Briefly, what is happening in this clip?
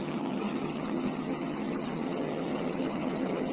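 Steady rushing of white water churning out through an opened river dam gate.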